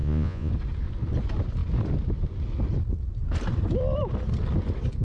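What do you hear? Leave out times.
Full-suspension mountain bike ridden fast down a dry dirt singletrack, heard from a bike- or body-mounted camera: continuous wind buffeting on the microphone with tyres rolling over sand and the bike rattling and clattering over bumps.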